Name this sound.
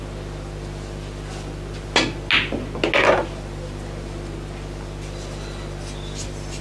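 pool balls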